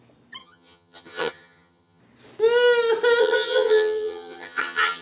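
A person's long, high wailing cry that falls slowly in pitch, about halfway through, after a quiet start broken by a single click. Short choppy vocal bursts follow near the end.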